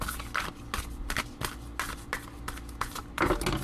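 A deck of oracle cards being handled: a quick run of light taps, flicks and slides as cards slip and fall out of the deck onto a cloth-covered table, with one louder slap about three and a half seconds in.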